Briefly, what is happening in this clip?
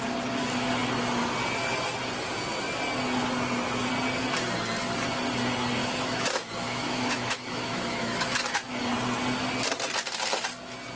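Upright vacuum cleaner running steadily over carpet.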